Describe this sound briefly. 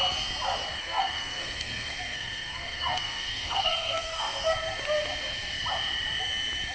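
Steady high-pitched drone of forest insects, with repeated faint, short yelps of hunting dogs in the distance, coming irregularly throughout.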